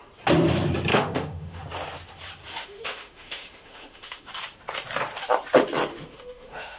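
Handling noises as frozen meat is lifted and set into plastic bowls of thawing water: a sudden bump about half a second in, then scattered knocks and rustling of plastic packaging.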